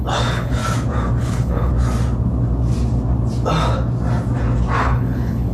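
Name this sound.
breathing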